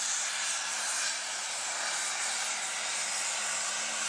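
Heavy super stock pulling tractor's turbocharged diesel engine running flat out under full load as it drags the weight sled, with a steady high whistle over it.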